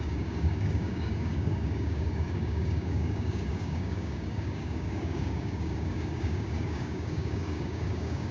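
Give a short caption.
Freight train wagons rolling past on the track: a steady noise of steel wheels on rails, heaviest in the low range, keeping up without a break.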